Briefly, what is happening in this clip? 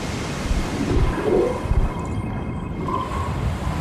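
Surf and rushing water noise with a faint held tone, part of the film's soundtrack.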